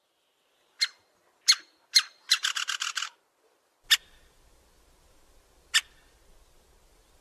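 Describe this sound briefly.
Woodpecker knocking.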